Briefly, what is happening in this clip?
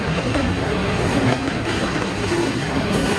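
Double-stack intermodal container cars rolling past.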